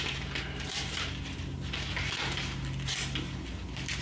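Bible pages being turned to find a verse: a handful of short, crisp paper rustles, spaced irregularly, over a low steady hum.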